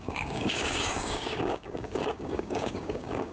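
Close-miked biting and crunching into a crispy fried chicken drumstick: a dense run of crackling crunches as the coating breaks and the meat is pulled off the bone.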